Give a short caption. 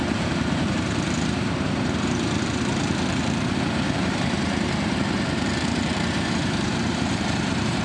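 ATV (quad bike) engines running steadily while a quad stuck in a muddy ditch is towed out on a strap.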